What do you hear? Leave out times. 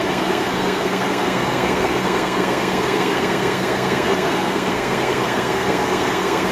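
Steady flight-deck noise of a McDonnell Douglas DC-9-14 in its climb after takeoff: a constant rush of air and air-conditioning hiss over a low, even engine hum with a faint steady whine.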